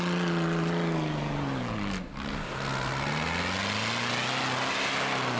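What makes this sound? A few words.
off-road vehicle engine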